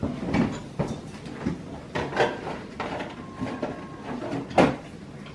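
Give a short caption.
Kitchen handling sounds: a French-door refrigerator's doors being opened and shut and items taken out and set down, heard as a string of separate knocks and clicks.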